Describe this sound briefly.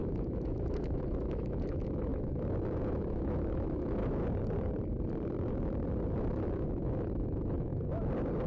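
Trail motorcycle engine running under way, with wind buffeting the microphone and frequent knocks and rattles.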